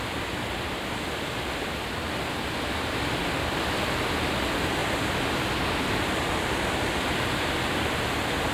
at the small river dam of the Dhünn.
Water floating down an artifical concrete halfpipe.
soundmap d - social ambiences - and topographic foeld recordings